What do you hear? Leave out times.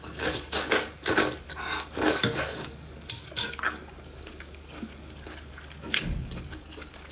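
Close-miked eating: chewy braised intestines in chili oil sucked in with wet slurps and chewed with moist, clicking mouth sounds. Chopsticks clink against the metal pot. The sounds come in bunches of rapid smacks and slurps, with quieter chewing between.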